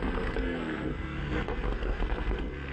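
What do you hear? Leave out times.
Mini John Cooper Works exhaust with a JCW Pro exhaust and sports catalytic converter, heard at the tailpipes.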